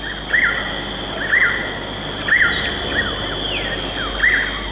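A bird chirping with short arched calls about once a second, over a steady thin high-pitched tone.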